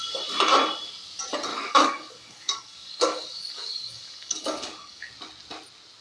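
Steel spatula stirring a thick vegetable masala in an aluminium pressure cooker, scraping and knocking against the pot about once a second. The strokes die away near the end.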